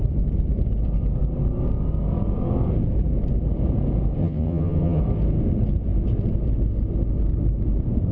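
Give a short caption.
Interior sound of a 2003 Subaru Forester's flat-four engine and tyres while driving, a steady low rumble with road noise. The engine note rises and falls a few times as the car accelerates and eases off through the bends.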